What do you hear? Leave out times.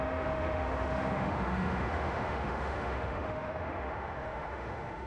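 The twin turbofan engines of a jet airliner at takeoff power as it climbs away. A steady rushing noise carries one constant whine and slowly grows fainter as the aircraft recedes.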